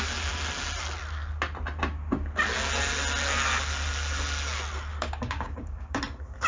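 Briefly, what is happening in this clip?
Cordless drill-driver with a Torx T15 bit backing screws out of a dishwasher door.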